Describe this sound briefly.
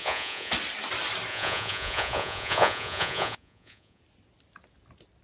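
Shower water running and splashing onto a tiled shower floor while a cat mat is rinsed by hand, with scattered splashes and knocks.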